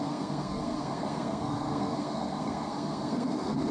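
Steady low room hum with no distinct event.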